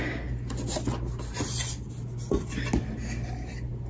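Small wooden craft crates being handled and fitted together during gluing: light rubbing and scraping, with two sharp knocks about half a second apart a little past halfway.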